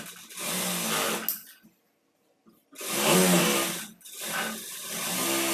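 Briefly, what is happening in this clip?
Electric sewing machine stitching a seam in stop-start runs.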